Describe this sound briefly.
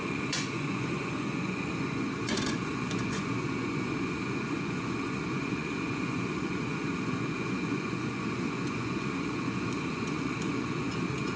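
Metal spatula knocking and scraping against a wok and a steel pot.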